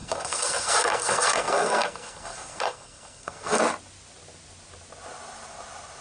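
Mechanical pencil tip scraping along a vacuum-formed plastic shell in several quick, loud scratchy strokes, then a click about two and a half seconds in and one shorter scrape about a second later.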